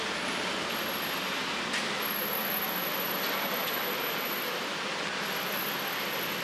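Steady city street traffic noise, an even wash of passing vehicles with no single engine standing out, and a faint click about two seconds in.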